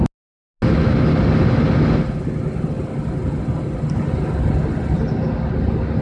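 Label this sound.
airplane cabin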